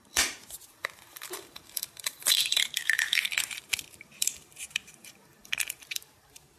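Two sharp knocks of one egg struck against another, then the crackle of the eggshell breaking open and being pulled apart, with a few lighter shell clicks near the end.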